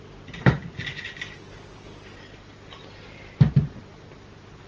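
Clay brick slip handled against the wall while being measured for a cut: a sharp knock under a second in, a short scrape, and two quick knocks near the end.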